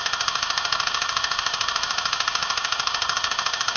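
Film projector running: a steady, rapid, even mechanical clatter with a hissy top.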